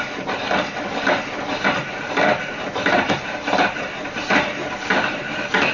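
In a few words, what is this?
adjusting bolt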